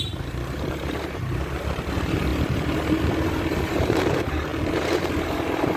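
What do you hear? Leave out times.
Motorcycle engine running at low speed while being ridden, a steady low rumble.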